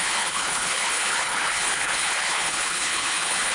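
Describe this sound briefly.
Wooden-framed band saw running.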